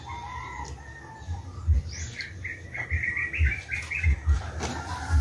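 Birds calling in the background: scattered short chirps, with a quick run of high notes about two and a half seconds in. Low bumps on the microphone make the loudest moments.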